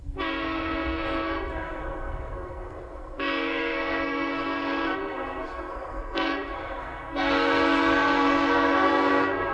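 A pneumatic air horn, of the kind used on locomotives, blows four blasts: long, long, short, long, the railway grade-crossing signal. The tone is full and layered, and each blast leaves a ringing echo as it stops.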